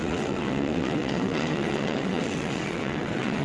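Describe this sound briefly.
New York City subway work train of yellow flatcars running through an underground station.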